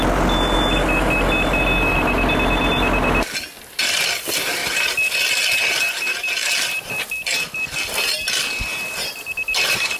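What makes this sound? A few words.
tractor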